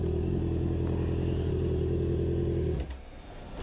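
Honda CBR650R inline-four motorcycle engine idling steadily, then switched off about three seconds in, cutting out abruptly as the bike is parked.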